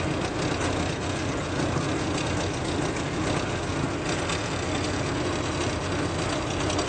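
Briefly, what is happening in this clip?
Boat engine running steadily at an unchanging pitch.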